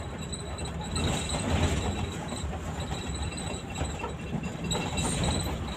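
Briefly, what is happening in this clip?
Coach bus cabin on the move: steady engine drone mixed with road noise and body rattle.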